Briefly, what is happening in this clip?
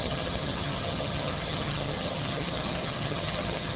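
River water rushing over rocks: a steady, loud rush of white water.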